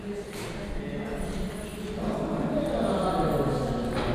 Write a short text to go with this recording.
(binaural recording) recorded inside a clinic. patients talking with each other, phone ringing at the reception. crying children as there is a separate department for treating their diseases. doctors leaving their offices, slamming and locking the doors. it's a big empty space with a few benches, thus the specious reverberation. (roland r-07 + luhd PM-01 bins)